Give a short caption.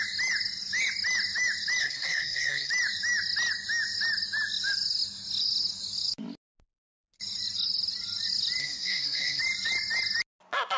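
A buffalo gives three low, drawn-out moans.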